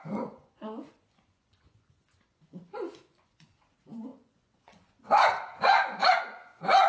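Small dog barking: a few barks at the start, then a quieter stretch, then a quick run of four loud barks.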